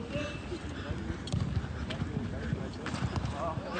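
Football match play: a sharp thud of the ball being kicked about a second in, with scattered footfalls of running players and faint voices shouting on the pitch.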